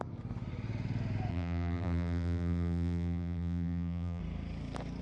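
A motor vehicle's engine running close by, a steady low hum that swells over the first few seconds and eases off toward the end. There is a sharp click near the start and another about five seconds in.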